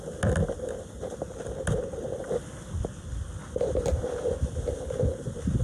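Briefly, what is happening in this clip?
Black metal latch on a weathered wooden gate being worked open by hand: several sharp clicks and knocks over low rustling and thumps.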